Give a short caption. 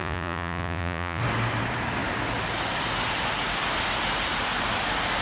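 Road traffic passing on a main road, tyres hissing on the wet surface.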